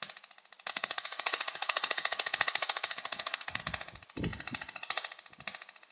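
Automatic pulsed laser welder firing on a metal shelf joint: a rapid, even train of sharp ticks, many a second, loudest through the first half and growing quieter near the end. A few low thuds sound about halfway through.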